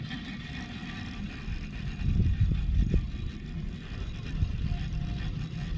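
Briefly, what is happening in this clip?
Wind rumbling on the microphone.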